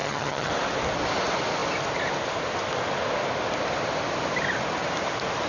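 Steady outdoor hiss, with a faint short bird chirp about two seconds in and another near the end.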